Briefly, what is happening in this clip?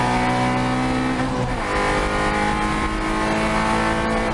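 Onboard sound of a Peugeot hillclimb race car's engine under hard acceleration.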